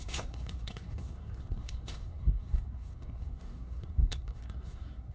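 1989 Upper Deck baseball cards being handled and flipped through: scattered light clicks and soft rustling, over a low steady hum.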